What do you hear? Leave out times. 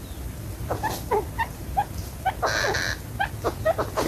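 Natal spurfowl pecking seed off a wooden tree stump.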